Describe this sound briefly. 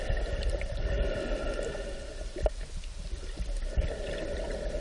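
Muffled underwater water noise heard through the submerged camera: a low, steady rumble and wash.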